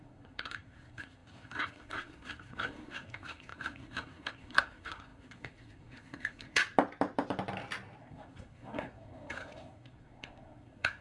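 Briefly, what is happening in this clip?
Small Torx screwdriver turning out the screws that hold a solid-state drive in its bracket. It makes runs of fine rapid ticks and scrapes with scattered small clicks of metal and plastic.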